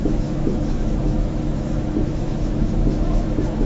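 Marker pen writing on a whiteboard: faint, irregular strokes over a low steady hum.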